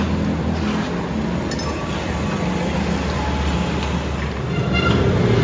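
Restored old diesel engine running steadily, a low even drone that gets a little louder about four and a half seconds in.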